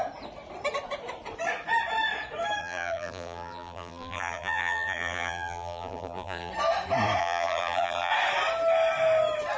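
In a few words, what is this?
rooster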